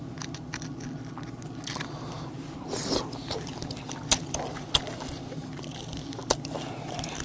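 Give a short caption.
Close-up chewing and biting of grilled blood cockles, with scattered sharp clicks over a faint steady low hum.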